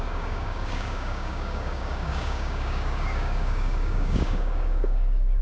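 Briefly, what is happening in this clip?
Steam locomotive standing at the platform, venting steam with a loud, steady hiss.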